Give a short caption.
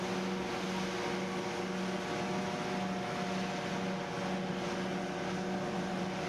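John Deere 7450 self-propelled forage harvester at work chopping standing maize and blowing silage into a trailer. It gives a steady, unbroken machine drone with a constant low hum.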